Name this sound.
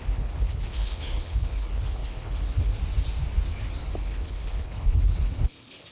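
pepper mill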